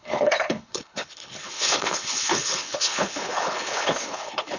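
Straw bedding rustling and crunching underfoot, with many scattered small clicks and light clinks.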